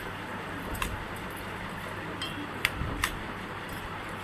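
Metal spoon stirring chopped raw mango with pickle masala in a stainless steel bowl: soft scraping with a few sharp clinks of spoon on steel, the loudest about three seconds in.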